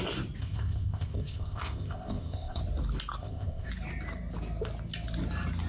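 Close-miked eating sounds: a person biting into and chewing pieces of curried meat, with wet smacking and several sharp clicks.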